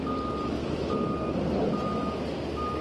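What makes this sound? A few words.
reversing alarm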